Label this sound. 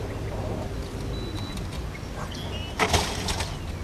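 birds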